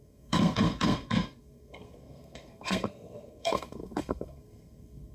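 A tin can of condensed cream of chicken soup being emptied into a bowl: three sharp knocks in quick succession, then lighter clicks and scraping as a silicone spatula works the soup out of the can.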